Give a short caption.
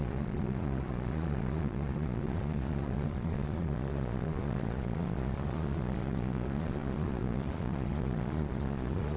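Motorcycle cruising steadily at highway speed. Its engine drone is mixed into a loud, even rush of wind and road noise picked up by a camera mounted on the bike.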